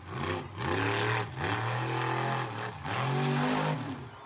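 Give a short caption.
Monster truck engines revving hard in repeated bursts, the pitch sweeping up and falling back again and again as the trucks accelerate and lift off the throttle.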